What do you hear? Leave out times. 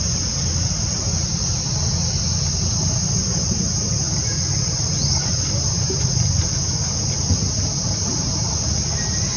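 A steady, high-pitched chorus of insects droning without a break, over a low rumble.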